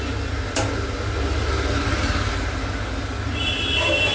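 A ladle stirring simmering milk in a steel pan, over a steady low rumble. The ladle taps once against the pan about a second in, and a faint high squeal comes near the end.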